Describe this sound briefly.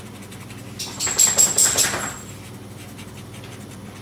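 Cotton rubbing pastel chalk into the paper of a photographic print.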